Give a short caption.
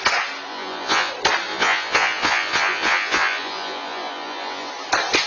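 An HTC smartphone used as a hammer, knocking nails into a strip of wood.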